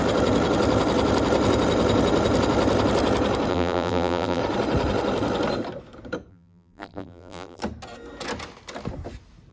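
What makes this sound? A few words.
sewing machine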